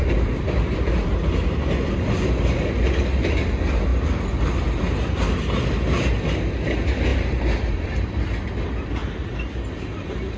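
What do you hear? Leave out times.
Freight train cars rolling past: a steady rumble of wheels on rail with clatter over the rail joints and a few brief, high wheel squeals scattered at irregular intervals.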